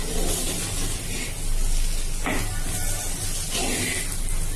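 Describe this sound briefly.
Wooden spatula stirring and scraping chunks of boiled taro root coated in spice powder around a black cooking pot, with a light sizzle from the frying masala.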